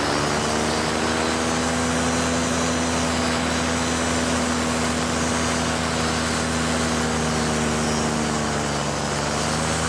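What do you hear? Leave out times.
Engine and pusher propeller of a Eurofly Snake Trike microlight running steadily.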